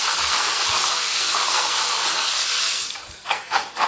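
Kitchen tap water running into a plastic colander of Thai basil leaves over a steel bowl, rinsing off the baking-soda soak: a steady rush that stops about three seconds in. A few short knocks follow as the wet colander is handled in the sink.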